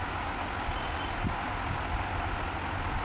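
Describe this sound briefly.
Steady low rumble and hiss of background noise, like a distant engine or a running fan, with occasional faint ticks.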